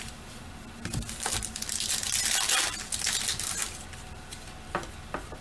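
Foil wrapper of a Panini Contenders football card pack being torn open and crinkled, loudest from about one and a half to three seconds in, followed by two light taps about four and a half seconds in.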